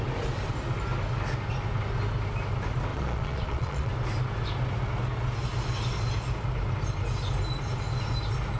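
Small crawler bulldozer's diesel engine running steadily as it pushes dirt: a continuous low rumble with faint, irregular clicks and clanks above it.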